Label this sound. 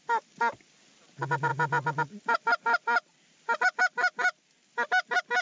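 goose call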